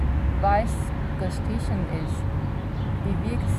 Str. des 17. Juni, Berlin, Deutschland - Lesegruppedololn XI Teil 1
The reading group "Lesegruppedololn" reads texts dealing with colonialism and its consequences in public space. The places where the group reads are places of colonial heritage in Berlin. The text from the book "Myths, Masks and Themes" by Peggy Pieshe was read at the monument of Frederick I and Sophie Charlotte, who stands in colonial politics and the slave trade next to a 3-lane road.